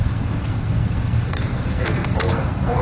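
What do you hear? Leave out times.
Twin 225 hp outboard motors of a Coast Guard response boat running at low speed, a steady low rumble.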